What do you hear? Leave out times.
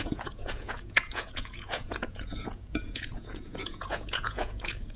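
A person chewing and biting food close to a lavalier microphone, with frequent irregular crunches throughout.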